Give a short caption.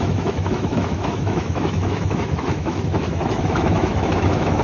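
Jaw crusher running and crushing stone: a steady machine drone under constant irregular rattling and cracking of rock being broken.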